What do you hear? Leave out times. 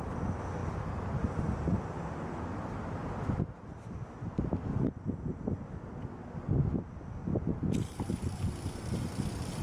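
Rumbling wind and handling noise on a handheld compact camera's built-in microphone, with irregular low bumps throughout.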